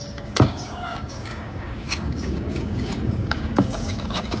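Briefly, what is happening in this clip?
Hands working a dirty plastic RC car body shell: scattered plastic clicks, snaps and scraping as broken pieces are pulled and pressed out. A few sharp knocks stand out.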